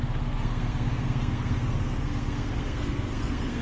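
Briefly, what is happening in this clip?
A small engine idling: a steady low drone with a fast, even pulse.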